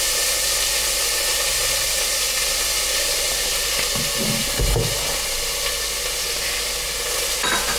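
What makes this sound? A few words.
frying food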